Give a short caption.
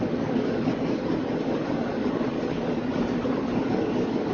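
Heavy truck running at highway speed, heard from inside the cab: a steady engine drone with road and tyre noise.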